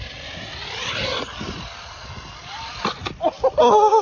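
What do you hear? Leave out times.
Traxxas Stampede 4x4 electric RC truck running on concrete: a brushless motor whining up in pitch as it accelerates over tyre noise, a couple of times.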